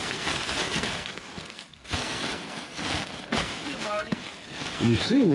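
Plastic trash bags, paper and packaging rustling and crinkling as hands dig through a dumpster, with a brief pause about one and a half seconds in. A short vocal sound comes near the end.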